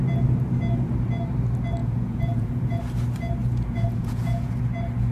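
Patient monitor beeping at an even pace of about two short beeps a second, each beep marking a heartbeat of the anaesthetised cat, over a steady low hum.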